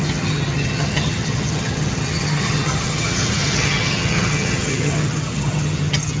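Steady road traffic noise, an even rumble and hiss of passing vehicles without a break.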